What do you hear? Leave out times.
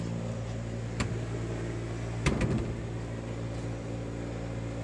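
A steady low mechanical hum.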